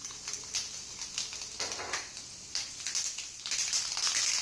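Black mustard seeds popping and crackling in hot oil in a steel kadhai: scattered pops at first, thickening into a dense sizzle about three and a half seconds in. The spluttering shows the oil is hot enough for the tempering.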